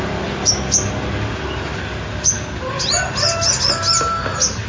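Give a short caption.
Ruby-cheeked sunbird (sogon) calling in short, very high chirps, some single and some in quick rapid clusters.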